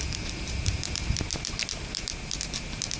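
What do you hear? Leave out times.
Footsteps crunching and scuffing on a gritty road.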